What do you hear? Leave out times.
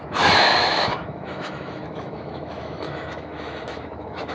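Steel bar scraping and prying packed mud and dirt off a steel trailer deck and skid, in many irregular rasping strokes.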